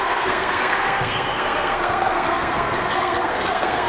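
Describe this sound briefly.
Basketball dribbling on a hardwood gym floor over steady crowd noise.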